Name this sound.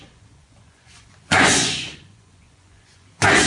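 focus pad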